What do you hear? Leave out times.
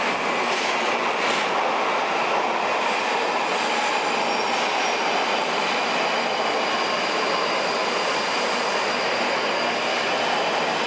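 Passenger train running on the rails, a steady noise of wheels on track with faint high-pitched wheel squeal.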